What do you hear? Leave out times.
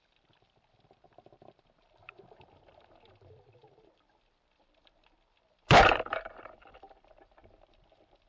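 Underwater water noise picked up by a diver's camera, broken by sharp knocks and snaps from spearfishing gear.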